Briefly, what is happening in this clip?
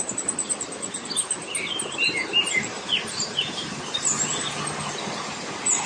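Songbirds chirping and calling in many short, high notes over a soft background hiss.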